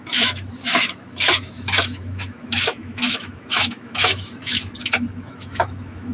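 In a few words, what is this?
ratchet spanner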